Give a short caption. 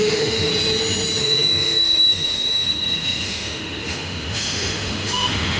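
CSX double-stack intermodal freight train rolling past, its container-laden well cars rumbling and clattering on the rails.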